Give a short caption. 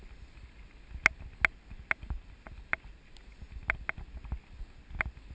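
Mountain bike riding over a rough gravel forest road: a steady low rumble with sharp, irregular clicks and rattles as the bike jolts over the stones.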